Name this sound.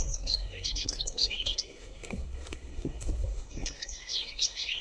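birds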